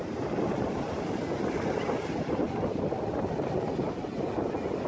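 Wind buffeting a phone's microphone over the steady wash of breaking surf, an unbroken rough noise.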